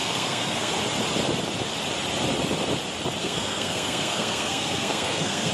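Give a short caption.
Reservoir overflow water pouring down a wide stepped spillway: a steady, loud rushing.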